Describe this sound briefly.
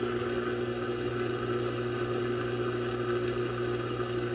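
Electrolux Turbo Economia 6 kg (LTD06) top-loading washing machine spinning its basket.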